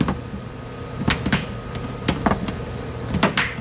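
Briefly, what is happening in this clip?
Hands squishing and kneading a wet salmon, rice and egg mixture in a stainless steel bowl.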